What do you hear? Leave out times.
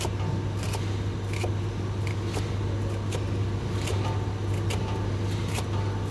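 Plastic Yellow Jacket fin comb raked through the bent fins of a chiller's condenser coil to straighten them.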